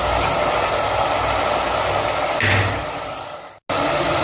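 Onion-tomato masala sizzling steadily in oil in a pot, with one sharp knock about two and a half seconds in. The sizzle cuts out briefly near the end, then resumes.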